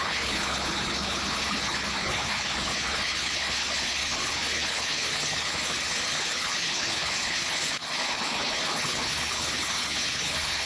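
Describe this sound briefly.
Sawmill band saw cutting lengthwise through a trembesi log: a steady, loud noise of the blade and its drive motor, with a low hum underneath.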